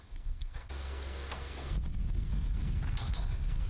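Electric fan running: a steady low hum that turns into a louder low rumble about two seconds in. A couple of brief clicks near the end.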